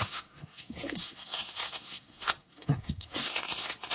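Packaging being handled: irregular rustling, crinkling and scratching as items are moved about in a shipping box.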